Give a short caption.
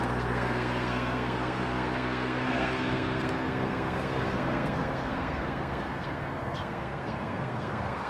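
Boeing 737-800's CFM56-7B turbofan engines at takeoff thrust as the jet climbs away, a steady rumble fading slowly in level.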